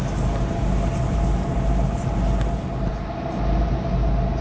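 Tour boat's engine running with a steady low rumble and a faint constant hum, with the rush of water along the hull.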